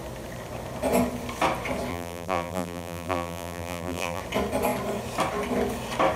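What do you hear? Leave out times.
Hair straightener in use: scattered irregular clicks and taps as the flat iron is clamped on and drawn down sections of long hair, with soft handling and rustling between them.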